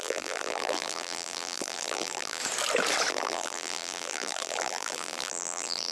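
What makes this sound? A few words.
kayak paddle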